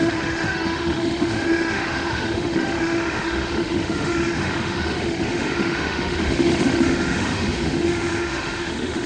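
Tank cars of a freight oil train rolling past at a grade crossing: steady, continuous noise of steel wheels on the rails, with a constant ringing tone running through it.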